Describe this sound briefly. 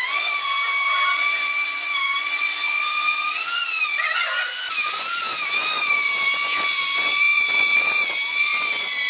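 Maktec trim router running at high speed as it cuts into a wooden door frame, its high whine dipping and recovering as the bit takes load.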